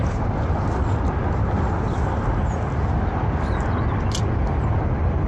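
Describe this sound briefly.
Outdoor wind rumble on the microphone.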